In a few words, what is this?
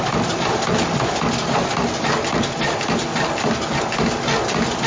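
bat rolling machine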